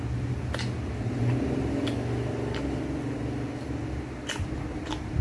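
A person chewing food, with several short, sharp wet smacks of the lips and tongue, over a steady low hum.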